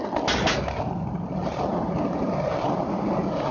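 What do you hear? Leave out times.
Skateboard wheels rolling steadily over a concrete path, a continuous rolling hum with many small clicks.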